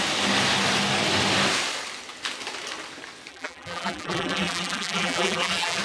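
A popcorn ceiling scraper's blade scraping soaked popcorn texture off a drywall ceiling, in two long strokes, the second near the end.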